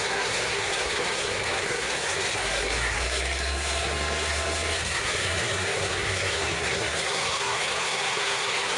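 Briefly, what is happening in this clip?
Fountain water jets shooting up and splashing down into a shallow pool: a steady loud rush of falling water.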